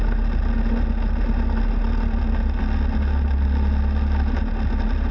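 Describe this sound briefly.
Quicksilver Sport 2S ultralight's engine and pusher propeller running steadily at low power on the ground.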